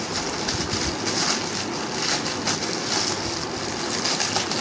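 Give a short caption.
Clear plastic packaging crinkling and rustling in the hands as wind-up chick toys are unwrapped, over a steady low hum.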